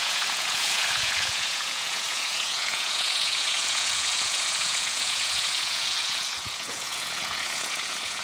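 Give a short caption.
Food sizzling as it fries in hot oil in a pan.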